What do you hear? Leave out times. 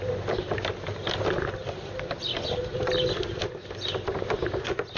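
Irregular clicks and knocks of metal connector fittings and wooden frame bars being handled and latched together while assembling a folding kayak frame.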